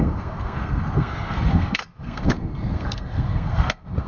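Kick scooter wheels rolling on concrete with a low rumble, with a few sharp clacks of the scooter hitting the ground. The sound cuts out briefly twice.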